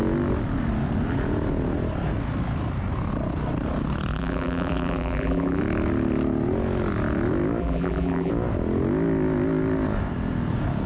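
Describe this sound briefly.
Motocross dirt bike engine revving up and down again and again as it is ridden around the track, over a steady low rumble.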